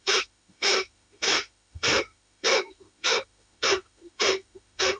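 Kapalabhati (skull shining breath): short, forceful exhales through the nose, driven from the belly, about nine in an even rhythm of a little under two a second, with a quiet reflexive inhale between each.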